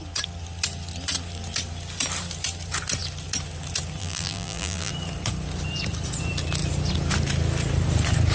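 Machete blade knocking against a tough, dry ô môi (pink shower tree) pod to cut it open, sharp metallic knocks about two a second for the first half, then one more. A low rumble builds in the second half.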